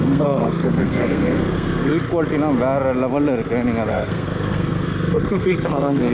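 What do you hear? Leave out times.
Motorcycle engine running at a steady pace while the bike is ridden, with the rider talking over it.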